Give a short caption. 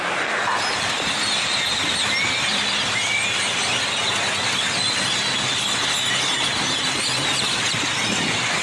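A dense, steady chorus of many short high-pitched squeaks and chirps over a background hiss, going on without a break.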